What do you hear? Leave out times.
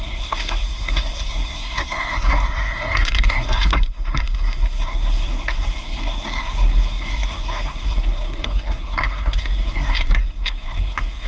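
Hobie 16 catamaran under sail, its hulls rushing through choppy water with frequent small splashes, over a heavy rumble of wind buffeting the camera microphone.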